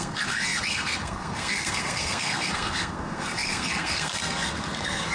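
Birds chirping and calling in short wavering phrases, with a few sharp clicks, over a steady low background rumble.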